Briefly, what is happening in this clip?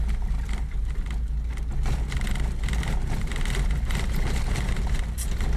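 Steady low rumble of an old car driving on a rutted dirt road, heard from inside the cab, with frequent short knocks and rattles all the way through as it goes over the bumps.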